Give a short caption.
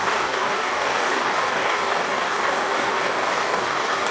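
A steady engine hum that holds the same level and pitch throughout, like a motor idling.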